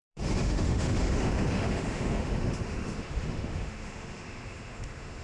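Road and traffic noise with wind rumbling on the microphone while riding along a street, loudest in the first second and then easing off.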